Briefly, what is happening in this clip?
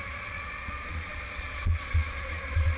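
Electric go-kart motor whining, its pitch rising and falling over and over as the kart speeds up and slows through the corners, over a low rumble.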